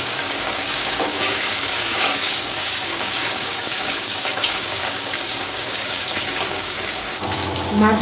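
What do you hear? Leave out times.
Pieces of rui (rohu) fish frying in hot mustard oil in a steel kadai.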